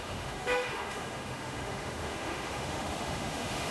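Steady city street traffic rumble as cars drive past, with a single short car-horn toot about a second in.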